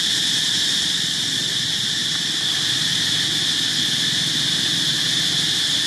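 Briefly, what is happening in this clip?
A steady, high-pitched insect chorus, one unbroken drone that holds the same level.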